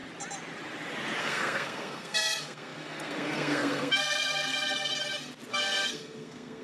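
Vehicle horns honking: a short blast, a long blast of over a second, then another short blast, over road traffic noise that swells and fades.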